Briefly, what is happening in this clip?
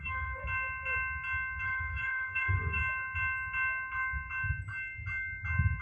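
Railroad grade-crossing warning bell ringing in a quick, even rhythm of clanging strokes over a low rumble.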